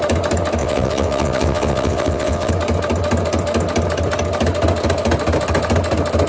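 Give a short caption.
Computerized sewing machine running steadily, sewing a single straight stitch through the layered fabric and napkin of an envelope, the needle going up and down rapidly without a break.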